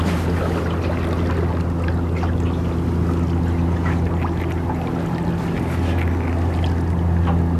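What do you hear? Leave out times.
Boat motor idling steadily, a low even hum, with light splashing of water throughout.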